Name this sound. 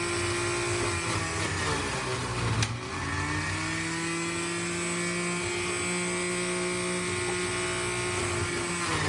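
juicer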